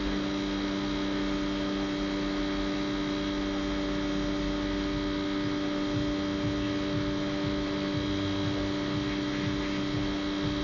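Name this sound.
electric motor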